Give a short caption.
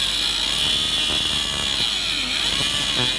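Handheld angle grinder grinding off a steel fender bracket, a loud high-pitched grind whose pitch wobbles as the disc bites.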